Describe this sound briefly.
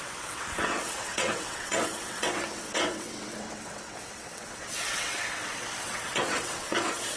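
Beaten eggs sizzling on a hot steel Blackstone flat-top griddle as they are poured on, cooking on residual heat. A metal spatula scrapes and clicks sharply on the griddle surface in two spells as the eggs are pushed together.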